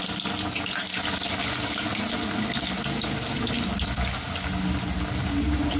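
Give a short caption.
Hot oil sizzling and bubbling around breadcrumb-coated cheese balls deep-frying in a kadai.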